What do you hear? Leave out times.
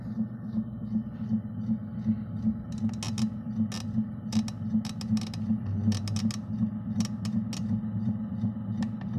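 1981 Emerson friction-drive ceiling fan motor running with its blades off: a steady electrical hum.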